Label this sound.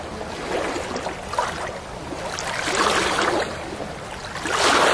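waves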